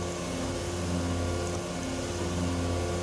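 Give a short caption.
DIAEDGE WJX 63 mm high-feed milling cutter dry helical-milling a hole in SCM440 (AISI 4140) alloy steel: a steady machining hum with a high hiss.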